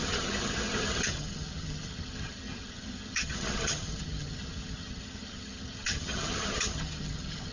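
Steady low machine hum with about five sharp clicks scattered through it.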